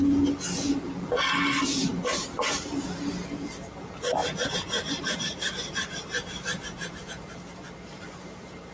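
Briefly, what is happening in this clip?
Graphite pencil hatching and shading on drawing paper.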